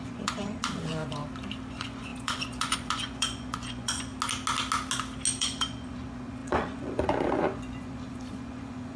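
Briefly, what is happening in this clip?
Metal spoon clinking and tapping against a glass mixing bowl.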